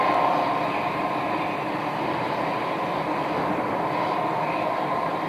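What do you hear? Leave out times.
Royal Navy Merlin helicopter running on the ground: a steady turbine whine with a constant high tone over a dense rushing noise.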